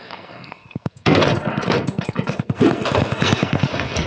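Camera handling noise: the microphone rubbing and knocking against clothing in a rapid, dense run of scrapes and knocks that starts suddenly about a second in, after a few faint clicks.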